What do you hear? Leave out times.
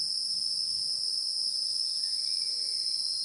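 Steady, shrill high-pitched insect chorus trilling without a break, with a few faint short chirps here and there.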